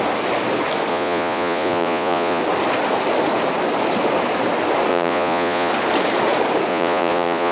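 Fast river current rushing over rocks: a steady, even rush of water.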